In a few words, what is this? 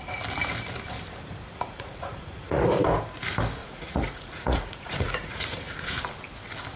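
spoon and bowl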